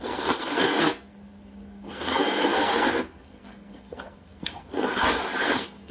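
A person slurping noodles from a bowl of spicy soup: three long slurps, one near the start, one in the middle and one near the end.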